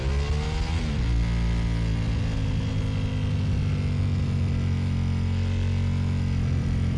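Ducati XDiavel S's 1262 cc L-twin through a full Termignoni exhaust, rising in pitch under acceleration, then dropping sharply about a second in as it shifts up a gear, and running steadily at cruising speed after that.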